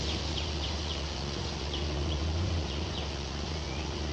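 A boat's motor runs at a steady pitch, with water rushing past the hull. Many short high bird chirps sound over it.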